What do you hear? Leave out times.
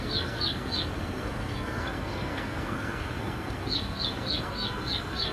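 Male baya weaver singing.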